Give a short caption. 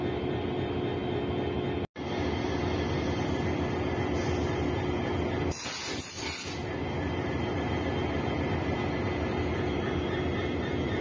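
EMD diesel locomotive (WDP4D, two-stroke V16) engine running steadily.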